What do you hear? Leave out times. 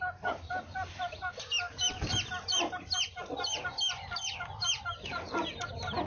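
Newly hatched Kadaknath-cross chicks peeping over and over in short, high, falling chirps.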